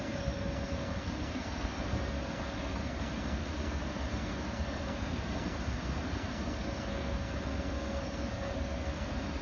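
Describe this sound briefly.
Steady, loud roar inside a C-130H's cargo hold from its four Allison T56 turboprop engines, mixed with wind rushing past the open rear cargo door, with a steady droning tone running through it.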